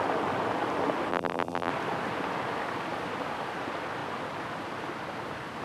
Madeira, Coast below ER101 /Camino dos Poios, Portugal - Waves on pebble-beach
Recorded with a Sound Devices 702 field recorder and a modified Crown - SASS setup incorporating two Sennheiser mkh 20 microphones.
3 September 2011, 17:57